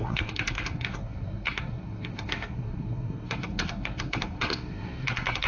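Computer keyboard keys tapped in quick runs of several keystrokes, four or five bursts with short pauses between them.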